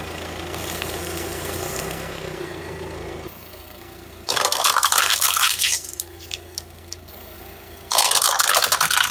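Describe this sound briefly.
A car's tyre rolling slowly over and crushing brittle objects, a stack of Oreo cookies among them, with loud crackling crunches over the steady hum of the idling engine. The crunching comes in four separate spells with quieter engine hum between, the last a run of sharp cracks.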